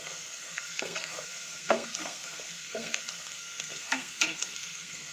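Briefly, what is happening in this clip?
Chopped garlic and cumin seeds sizzling in hot oil in a steel pot, frying for a tadka until the garlic browns. A spoon stirs through it and clicks against the pot several times.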